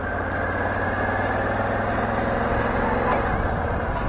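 Honda Africa Twin motorcycle engine running steadily, with an even pulsing note.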